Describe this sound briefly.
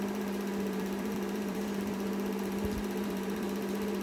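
Film projector running: a steady, unchanging mechanical hum.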